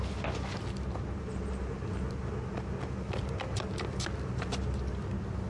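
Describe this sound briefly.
Running footsteps on concrete.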